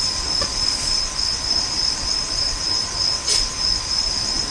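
Crickets chirping faintly, a steady high pulsing trill, with a faint click about three and a half seconds in.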